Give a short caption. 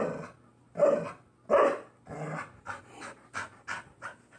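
Pit bulls barking and growling in rough play over a toy, in rapid runs of barks.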